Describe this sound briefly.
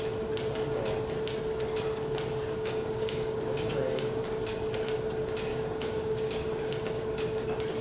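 1917 Brown & Sharpe turret lathe and its flat-belt line-shaft drive running.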